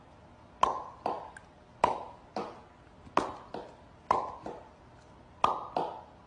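A string of about a dozen short, hollow plopping 'bloop' sounds, like water drops, coming at uneven intervals of half a second to a second, each with a brief ring at about the same pitch.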